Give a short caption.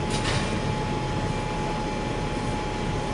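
Steady street-traffic rumble beside an idling double-decker bus, with a thin steady hum.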